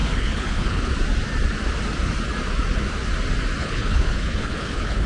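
Wind on the microphone: a steady low rumble under an even hiss.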